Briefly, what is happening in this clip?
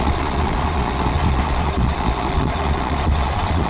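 Diesel engine of a 360 PS 6x6 expedition truck running steadily at low revs while it takes up a tow rope, with scattered light ticks.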